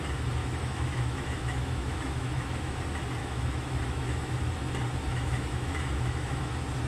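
Fried rice being stirred and turned in a wok with a wooden spatula, faint scraping and tossing sounds over a steady low hum.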